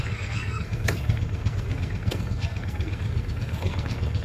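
A steady low mechanical hum, with a short wavering whistle-like tone right at the start and a few faint clicks.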